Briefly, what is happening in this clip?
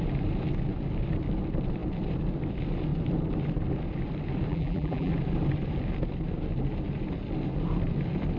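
Steady wind buffeting and rumble on the microphone of a camera carried on a mountain bike being ridden.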